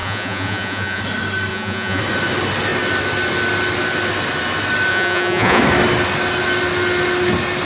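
Three-spindle ATC CNC wood router running: a steady mechanical whir with a thin high whine. About two-thirds of the way in comes a sudden loud hiss that dies away within half a second.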